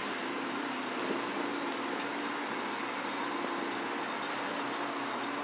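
Construction machinery running steadily: an even mechanical hum with a faint droning tone.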